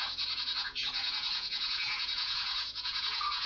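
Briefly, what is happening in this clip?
Steady buzzing static, rapidly pulsing, broken by a few short gaps.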